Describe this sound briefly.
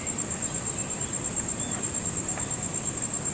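Forest insects giving a continuous, high-pitched pulsing trill, with a few faint short chirps over it.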